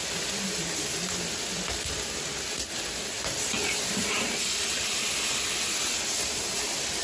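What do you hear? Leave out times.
Braised eggplant in sauce sizzling and steaming in a large wok, a steady hiss, with scattered clicks and scrapes of a metal spatula against the wok and bowl as the dish is scooped out.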